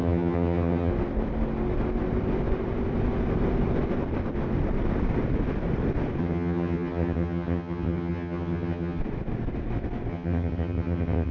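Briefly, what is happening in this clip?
Aprilia Tuono V4's V4 engine, breathing through an SC Project SC1-R carbon slip-on exhaust, running under way at a steady, moderate pace, its pitch drifting gently up and down with the throttle. Wind rushes over the microphone.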